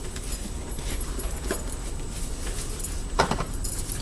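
A deck of oracle cards being shuffled by hand: soft, irregular rustling and light taps of the cards, over a steady low hum.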